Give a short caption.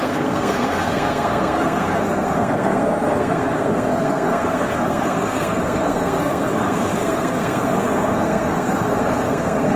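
Butane torch head on a gas canister burning with a steady rushing flame as it singes the skin of a slab of pork.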